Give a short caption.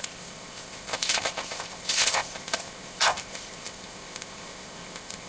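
JAKEMY JM-CT4-1 RJ45 crimping and cutting tool snapping and clicking in the hands as an Ethernet cable end is stripped and handled.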